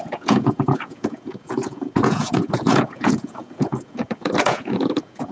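Rolled paper tubes rustling, scraping and clicking against one another as they are woven by hand in and out of upright paper-tube stakes, in a run of irregular short sounds.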